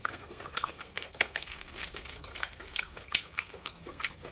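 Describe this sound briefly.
Close-up chewing and biting of deep-fried brown-sugar glutinous rice cakes (ciba) with a crisp crust and runny syrup filling: a dense run of small crunches and wet mouth clicks.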